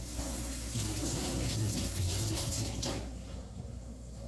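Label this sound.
water tap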